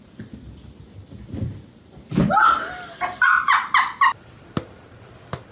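A girl laughing: a rising squeal about two seconds in, then a run of giggles, about five a second, lasting about two seconds. Two faint taps follow near the end.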